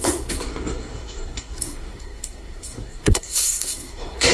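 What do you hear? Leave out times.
A bunch of keys jangling while a padlock on a storage unit's metal door hasp is unlocked, with irregular metallic rattles and clicks.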